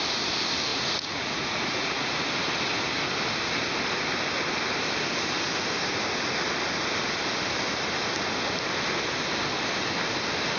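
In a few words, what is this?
river rapids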